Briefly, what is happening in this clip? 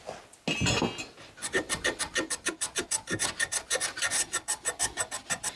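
Japanese-style flush-cut saw, cutting on the pull stroke, trimming protruding wooden mitre reinforcements flush with the board's face: rapid short saw strokes through wood, broken by a few brief pauses.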